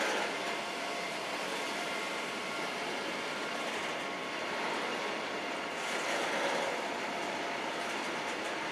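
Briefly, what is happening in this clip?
Freight train of tank wagons rolling past: a steady sound of wheels on rail, growing louder several times as wagons pass.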